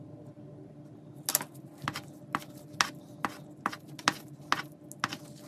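Paint-covered resin die rubbed back and forth on a paper towel with gloved fingers, wiping excess acrylic paint off its faces. It starts about one and a half seconds in as a run of short scrubbing strokes, roughly two a second.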